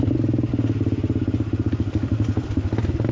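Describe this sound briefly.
ATV engine running steadily under throttle, its pitch rising and falling slightly as the rider works the throttle, with scattered knocks and rattles from the machine.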